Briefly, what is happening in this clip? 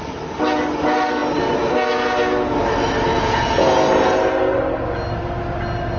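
Canadian National diesel locomotive sounding its multi-note air horn in four blasts, over the low rumble of the running engines.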